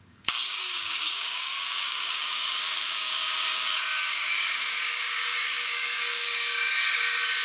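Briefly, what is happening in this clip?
Angle grinder with a cut-off wheel cutting through the steel scooter frame, cutting out the damaged engine-mount section.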